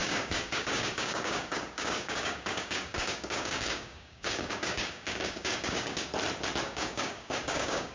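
Firecrackers going off in a rapid, crackling run of many sharp pops in quick succession, like machine-gun fire. The run breaks off briefly about three and a half seconds in, then starts again until near the end.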